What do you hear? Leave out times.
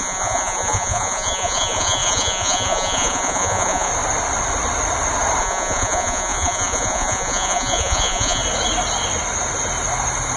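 Diode laser engraver running a burn, its stepper motors humming and whirring as the turntable and head move, over a steady high-pitched whine.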